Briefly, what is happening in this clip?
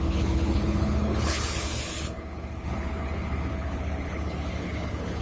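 GO Transit bilevel commuter train running past on the adjacent track, pushed by its diesel locomotive.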